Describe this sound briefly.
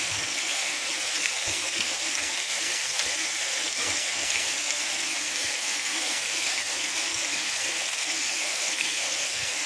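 Waterfall rushing, a steady, unbroken roar of falling water.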